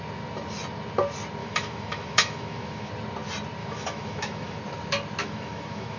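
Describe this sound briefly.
A spoon scraping and clicking against a cooking pot in irregular strokes as the spiced oil seasoning is scraped into a rice cooker's inner pot.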